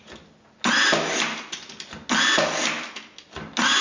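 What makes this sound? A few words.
nail gun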